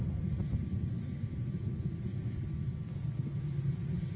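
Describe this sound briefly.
Steady low rumble with faint crackle from the Soyuz rocket's first stage, its four strap-on boosters and core engine burning in ascent, heard from far below.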